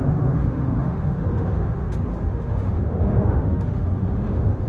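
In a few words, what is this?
background rumble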